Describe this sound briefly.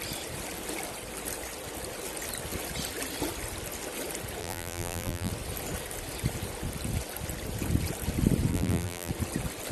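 Shallow river running over rocks, a steady rushing of water.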